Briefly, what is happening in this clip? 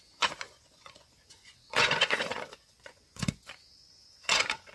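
Irregular sharp cracks and knocks of bamboo being worked with hand tools, some single and some in quick clusters.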